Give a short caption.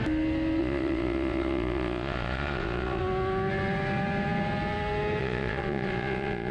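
BMW S1000RR's inline-four engine under hard acceleration on a top-speed run, its pitch climbing slowly and dropping back at two or three upshifts. Heavy wind rush on the microphone runs underneath.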